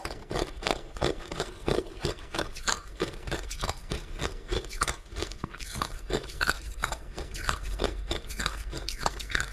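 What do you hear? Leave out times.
Close-miked crunching and chewing of powdery ice coated in matcha powder: a dense, continuous run of crisp crunches from mouthful after mouthful.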